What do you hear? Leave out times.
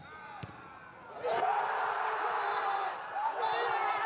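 Players' voices calling out on a football pitch with a couple of sharp ball kicks.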